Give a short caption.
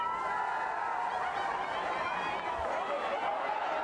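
High school football crowd cheering and yelling, many voices overlapping.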